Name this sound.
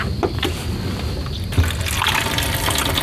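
pouring water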